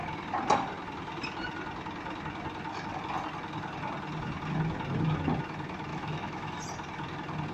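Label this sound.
truck engine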